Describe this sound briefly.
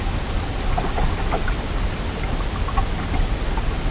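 A kayak being paddled.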